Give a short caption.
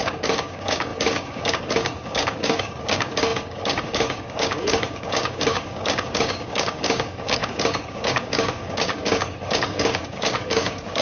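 Wire-forming ring-making machine running, its slides and tooling cycling in a fast, even mechanical clatter as it forms small wire rings.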